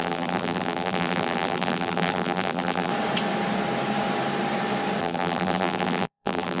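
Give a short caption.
A machine running steadily: an even rushing hum with a thin constant whine.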